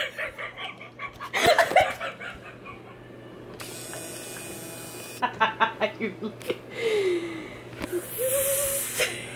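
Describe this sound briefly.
People laughing in several bursts, with a few wordless drawn-out vocal sounds in between.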